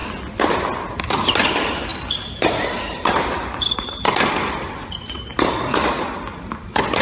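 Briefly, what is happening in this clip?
Tennis rally on an indoor hard court.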